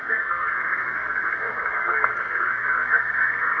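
Elecraft K3S shortwave transceiver's speaker playing 20-metre band audio: steady receiver hiss confined to a narrow voice passband, with a faint single-sideband voice in it.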